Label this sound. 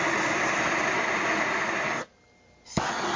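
propane torch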